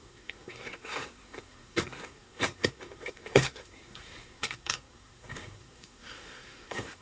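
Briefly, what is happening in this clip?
Box cutter slicing through packing tape and cardboard on a parcel box, with scattered scrapes, clicks and short tearing sounds as the box is cut open and its flaps and packaging handled.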